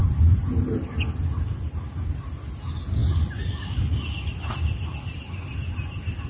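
Outdoor insect chorus: a steady, high-pitched drone of insects, over a low, uneven rumble.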